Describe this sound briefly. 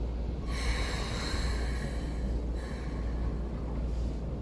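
Keikyu N1000 series electric train heard from inside the car, running underground.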